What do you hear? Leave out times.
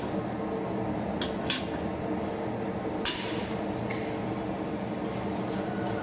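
Hand blind-rivet gun being squeezed to set a blind rivet in a galvanized metal stud, giving about half a dozen sharp metallic clicks.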